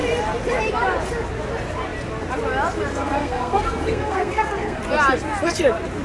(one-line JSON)
{"title": "Amsterdam, Nederlands - Children talking", "date": "2019-03-28 11:30:00", "description": "Children talking loudly into one of the main touristic avenue of Amsterdam. I follow them walking quickly.", "latitude": "52.37", "longitude": "4.90", "altitude": "4", "timezone": "Europe/Amsterdam"}